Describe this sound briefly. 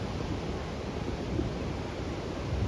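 Chalakudy River rapids rushing in heavy monsoon flow: a loud, steady roar of white water.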